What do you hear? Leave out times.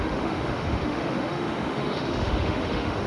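River water rushing steadily over a stony bed, with a low, uneven rumble of wind on the phone's microphone.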